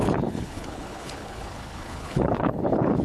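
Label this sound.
car door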